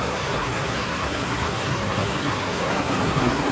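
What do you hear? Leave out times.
Steady outdoor ambience.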